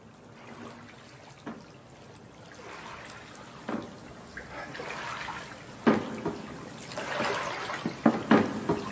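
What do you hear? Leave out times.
Water sounds fading in from silence: sloshing, trickling water that grows louder and swells in waves.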